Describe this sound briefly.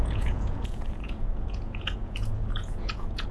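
Shiba Inu biting and chewing a dried meat-stick treat.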